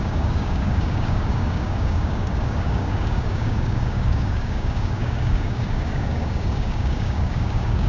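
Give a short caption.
Running water of a tiered fountain: a steady splashing wash as water spills from the upper bowl into the basin, with a low rumble underneath.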